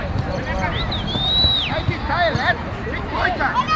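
Shouting from players and spectators at a youth football match, with a single shrill whistle about a second in that holds for nearly a second.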